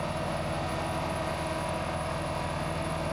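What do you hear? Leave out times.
Fundex F3500 CFA piling rig working a 1500 mm auger: its engine and hydraulic rotary head run steadily, with several steady tones over continuous machine noise.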